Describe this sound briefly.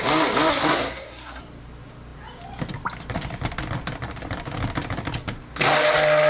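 Handheld stick blender running in raw soap batter, blending it to thicken.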